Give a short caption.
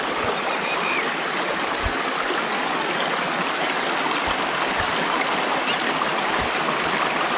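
Shallow water trickling and running over rock, a steady even rushing sound.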